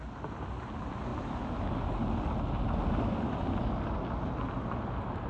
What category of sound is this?
Soundscapes > Urban